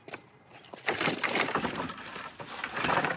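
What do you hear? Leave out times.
Irregular rustling, cracking and knocks of dry branches and dead wood being handled, with footsteps.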